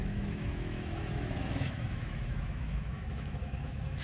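Steady low rumble of a motor vehicle engine, with a faint engine drone that fades out about one and a half seconds in. A single short tick comes near the middle.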